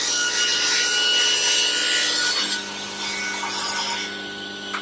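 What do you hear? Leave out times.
Table saw running with its dust extractor.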